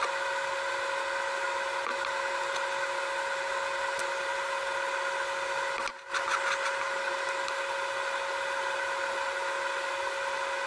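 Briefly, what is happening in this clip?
A steady machine-like hum runs throughout, with scattered small clicks and taps.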